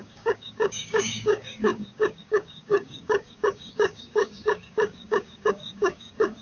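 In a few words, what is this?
cat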